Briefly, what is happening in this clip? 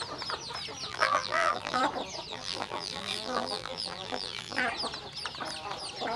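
A flock of chickens feeding: chicks peeping continuously in rapid high calls, with hens clucking over them.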